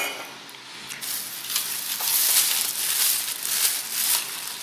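Crinkling, rustling handling noise, like packaging being moved about. It starts about a second in and lasts about three seconds.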